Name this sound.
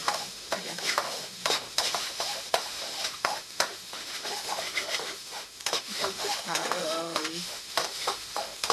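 frying egg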